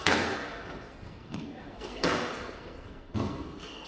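A squash ball being struck by rackets and hitting the court walls during a rally. Four sharp cracks, each echoing off the court walls, come about a second or two apart; the first and third are the loudest.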